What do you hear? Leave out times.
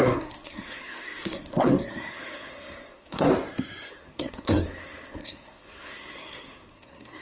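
Hammer working out the nails that pinned a cut carpet section to the floor.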